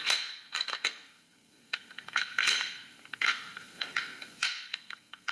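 Sharp clicks and clacks from a Glock 19 Gen 3 slide and its small parts being worked by hand to shake the ejector parts loose, in irregular clusters of one to three clicks.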